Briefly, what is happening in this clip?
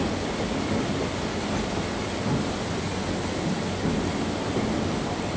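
Steady rumble and rush of a moving train's wheels on the rails, heard from an open passenger car behind a Shay geared steam locomotive.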